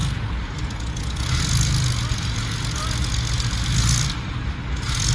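Heavy vehicle engines running with a steady low rumble that swells and eases a little, from a stuck lorry and a small tracked armoured vehicle working behind it.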